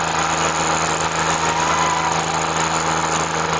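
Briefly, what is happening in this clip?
Tractor diesel engine running flat out under heavy load, a loud steady drone with a rapid rattle of firing pulses, as the tractor strains with its rear wheels spinning.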